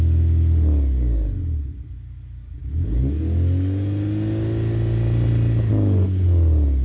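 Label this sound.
car engine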